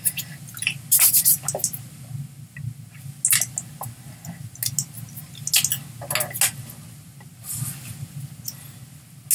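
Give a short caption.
Irregular small clicks, taps and lip smacks from a person signing, hands meeting and mouth moving, over a steady low hum.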